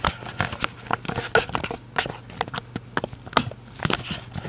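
Sparse, irregular clicks and taps, about a dozen, the sharpest about one and a half seconds in and about three and a half seconds in, over a faint steady hum.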